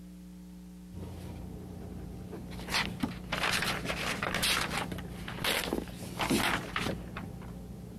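A steady low hum, then from about a second in, paper being handled at a desk: the sheets of a multi-part carbon form are leafed through and pulled, making a run of short, crisp rustles.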